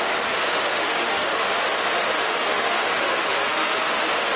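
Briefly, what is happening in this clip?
Steady rain, an even hiss, with a few faint clicks as small plastic connectors are handled.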